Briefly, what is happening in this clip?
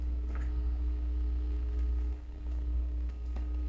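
Steady electrical mains hum picked up by the recording microphone, with a few faint clicks.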